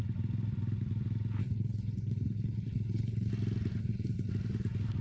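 Pit bike's single-cylinder four-stroke engine idling steadily at an even pitch, close to the microphone.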